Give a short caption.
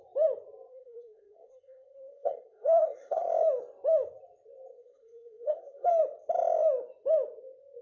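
Female spotted dove (tekukur) cooing.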